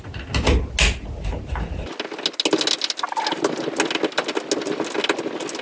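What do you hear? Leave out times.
Light clicks and scrapes of a small terminal screwdriver turning the screws of a ceiling rose's terminals as the old wires are loosened.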